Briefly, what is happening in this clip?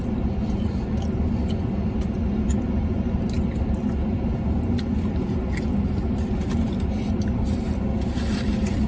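Steady low hum inside a parked vehicle's cab, with faint clicks and rustles of a burrito wrapper being handled.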